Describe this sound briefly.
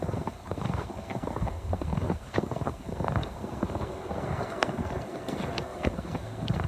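Footsteps crunching through fresh snow, an irregular run of crisp crunches.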